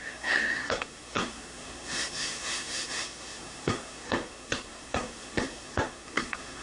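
A kitten hiccuping: two small sharp hics about half a second in, then a run of about eight, two or three a second.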